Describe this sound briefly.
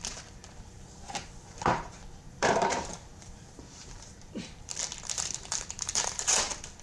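Panini Prizm football blaster box and its foil card packs being torn open by gloved hands: packaging crinkling and tearing, with scattered sharp snaps of cardboard and wrapper.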